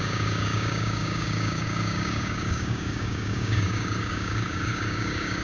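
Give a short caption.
Race quad's engine heard from on board.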